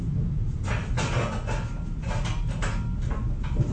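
Irregular metal clanks and rattles from the gantry crane's lifting chain and rigging being handled over the lathe, a handful of knocks in the middle stretch and the loudest near the end, over a steady low hum.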